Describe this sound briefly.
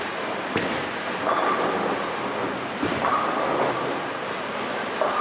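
Bowling alley din: balls rolling down the lanes and pins clattering across many lanes, with a few sharp crashes.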